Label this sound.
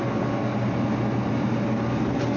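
glass bottle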